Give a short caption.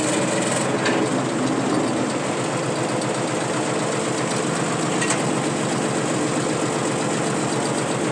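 Tractor engine running steadily at low revs while towing a loaded earth scoop.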